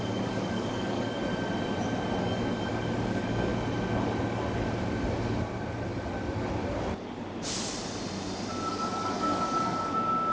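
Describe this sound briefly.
Train and platform screen doors closing over the steady hum of a standing electric subway train.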